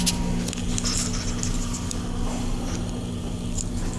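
Hydraulic passenger elevator's pump motor humming steadily as the car rides up, with a few faint clicks.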